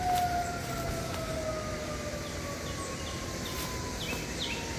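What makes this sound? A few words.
siren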